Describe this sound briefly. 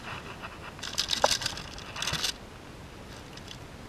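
Rummaging through fishing tackle in a plastic bucket and handling a plastic bag.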